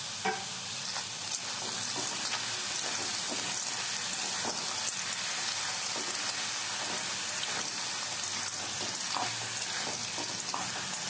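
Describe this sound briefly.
Snails in their shells frying in hot oil with ground spice paste.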